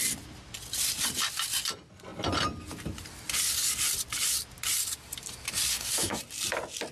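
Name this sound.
wire brush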